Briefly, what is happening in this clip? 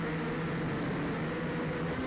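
Syma X5C-1 quadcopter's four small electric motors and propellers buzzing loudly, heard close up through its own onboard camera. The pitch wavers, dipping and rising again and again as the throttle changes in flight.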